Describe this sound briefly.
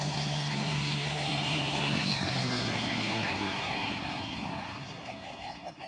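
Sonalika GT20 4WD compact tractor's diesel engine running steadily under load while dragging a large haystack.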